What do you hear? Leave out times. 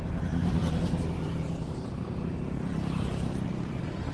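Motorcycles riding past one after another in a steady stream, the engine sound swelling and fading as each bike goes by, with car traffic mixed in.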